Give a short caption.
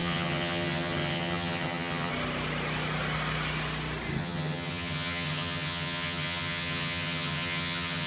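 Pressure washer's gasoline engine running steadily under the hiss of the high-pressure spray.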